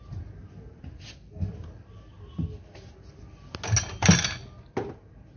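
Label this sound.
plastic parts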